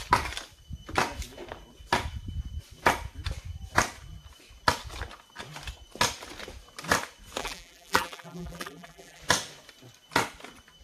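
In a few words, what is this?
tool strikes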